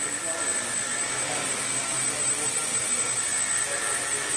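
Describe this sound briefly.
HK 550 mm quadcopter's four 750Kv brushless motors spinning 12x6 APC propellers in a low hover, a steady multi-tone whir whose pitch rises and falls as the flight controller adjusts motor speed.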